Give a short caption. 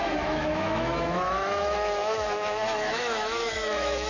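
Kart cross buggies' motorcycle engines revving hard as they lap, the pitch climbing through each gear and dropping at every shift, over and over.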